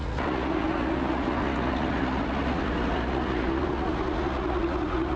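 Car on the move at a steady speed: loud, even road and wind noise with a steady engine drone underneath.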